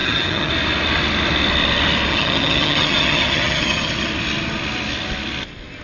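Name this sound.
snow groomer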